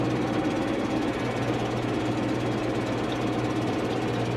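Tractor engine running steadily under load, heard from inside the cab as a constant low drone.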